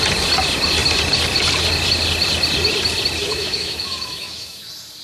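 Insects chirping in a fast, even pulse over a steady high trill, with a faint low outdoor hum; it fades out near the end.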